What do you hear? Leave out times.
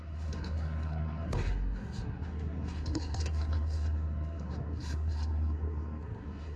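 Fillet knife scraping and tapping on a plastic cutting board as it separates the skin from a bluefish fillet.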